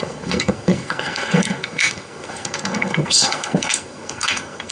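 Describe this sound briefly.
Metal clicks and clacks from the slide and frame of a Tisas Bantam 9mm 1911 pistol being handled and worked back together.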